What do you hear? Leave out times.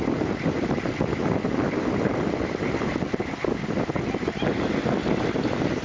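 Steady rushing noise of a fast-flowing glacial river, with wind buffeting the microphone.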